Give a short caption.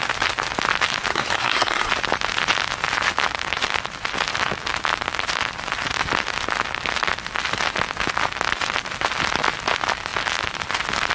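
Dense, steady crackling noise made of many small clicks, a noise texture within a dark ambient track.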